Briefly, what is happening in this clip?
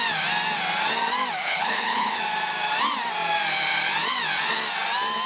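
DJI Snail racing quadcopter's brushless motors and propellers whining in flight, the pitch continually rising and falling with the throttle and dipping briefly in loudness now and then. Heard from on board, with the spinning props right beside the camera.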